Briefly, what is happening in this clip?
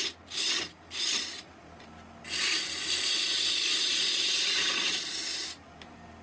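A gouge cutting a spinning red oak blank on a wood lathe, shaping its outside. About ten short cuts come in quick succession.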